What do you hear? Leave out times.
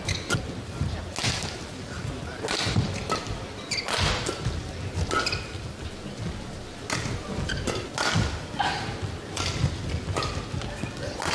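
Badminton rally.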